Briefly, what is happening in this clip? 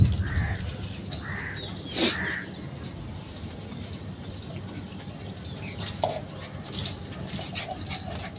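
Outdoor birdsong: small birds chirping over and over.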